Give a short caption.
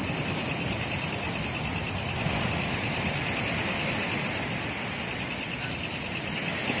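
Steady high-pitched insect chorus with a faint regular pulsing, over a low rumble.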